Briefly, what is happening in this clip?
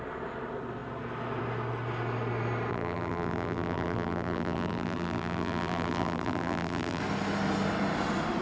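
Jet airliner engines heard as an aircraft passes: a steady rushing jet noise with a low humming tone, slowly shifting in pitch.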